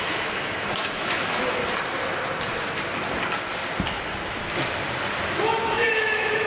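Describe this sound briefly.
Ice hockey game sound in an indoor rink: a steady wash of skating noise with frequent sharp clicks and knocks of sticks and puck, and scattered voices.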